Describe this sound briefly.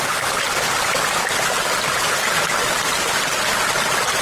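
Stream of water babbling over rocks: a steady, even rush with fine splashing.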